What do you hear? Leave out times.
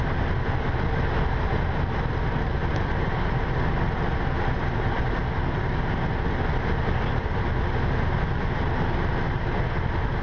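Helicopter cabin noise in flight.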